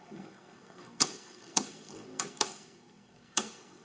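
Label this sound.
spinning top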